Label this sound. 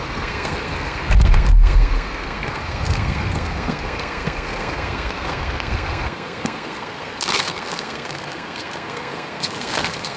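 wind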